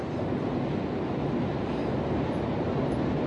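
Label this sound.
vehicle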